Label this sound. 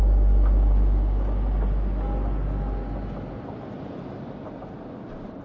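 soundtrack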